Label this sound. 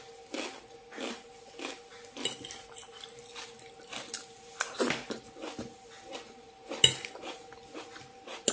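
chewing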